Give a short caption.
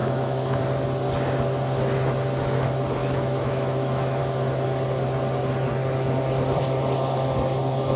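Vacuum cleaner motor running with a steady drone as its hose wand is worked over a shaggy rug.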